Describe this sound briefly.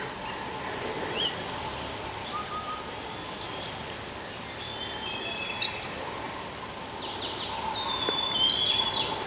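Songbirds calling and singing: a run of varied high chirps, short trills and whistled phrases.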